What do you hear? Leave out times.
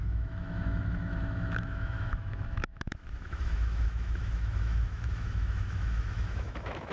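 A fishing boat's motor running at speed, a steady low drone with wind and water rush.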